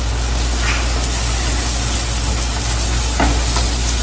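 Onions and green chillies sizzling steadily in hot oil in a non-stick frying pan, with a spatula stirring through them and a few light scrapes and taps against the pan.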